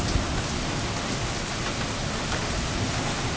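Heavy rain falling steadily in a thunderstorm, a continuous hiss with single drops splashing close by now and then.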